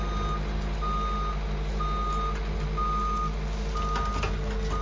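Skid steer's backup alarm beeping steadily, about one beep a second, over the machine's engine running. A few sharp knocks come in the second half.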